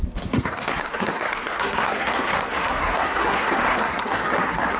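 Audience applauding, many hands clapping. It starts about half a second in and cuts off suddenly near the end.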